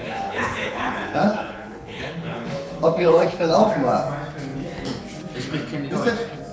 the city, the country & me: november 3, 2011